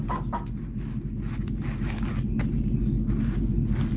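A steady low rumble with a hum in it, like a motor running, with a few short soft taps and scuffs over it.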